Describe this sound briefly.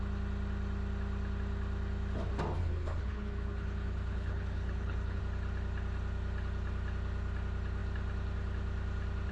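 Skid steer engine running steadily.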